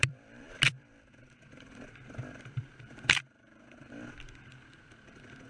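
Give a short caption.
KTM 300 two-stroke dirt bike engine revving up and down as it is ridden over a muddy, rutted trail.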